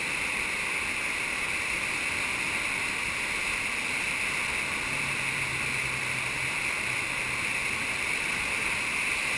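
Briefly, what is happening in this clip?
Steady rush of whitewater from a creek's standing wave and rapids, heard right at the water surface from a kayak's bow.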